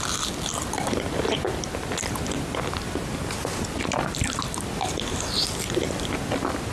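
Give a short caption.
A person chewing mousse cake right up against the microphone, with many sharp, irregular clicks through the chewing.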